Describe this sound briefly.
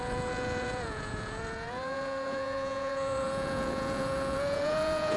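Bixler 2's electric motor and propeller whining steadily at high throttle through takeoff and climb.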